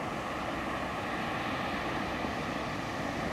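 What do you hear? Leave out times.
Ocean surf: waves breaking and foaming in a steady rush that grows gradually louder.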